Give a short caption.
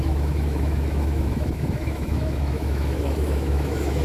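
2007 Nissan Navara pickup's diesel engine idling steadily.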